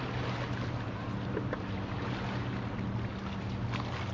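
Boat engine running with a steady low hum, over the wash of water against a rock wall.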